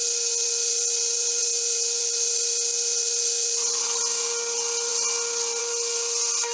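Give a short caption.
Home-built CNC mill's spindle whining at one steady pitch with a constant hiss as a small end mill cuts an aluminium part.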